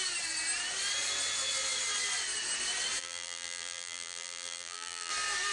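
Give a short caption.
Blade mSR ultra-micro RC helicopter flying, its small electric motor and rotor giving a steady high whine that rises and falls in pitch as it manoeuvres.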